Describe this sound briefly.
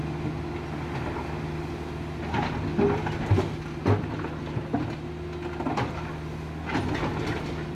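Cat mini hydraulic excavator's diesel engine running steadily under load while its steel bucket digs into river rocks and gravel.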